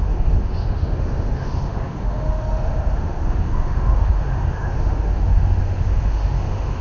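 Steady low outdoor rumble, with two faint high chirps about half a second in.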